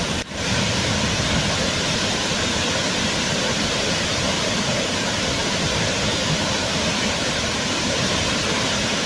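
Wide waterfall pouring over a rock ledge into a pool: steady rushing water. The sound drops out for an instant about half a second in.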